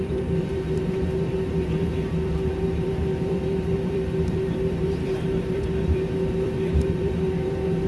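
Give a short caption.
Steady cabin noise of a jet airliner taxiing, heard from inside the passenger cabin: the engines at low taxi power and the air system making an even rumble with a constant hum that does not change.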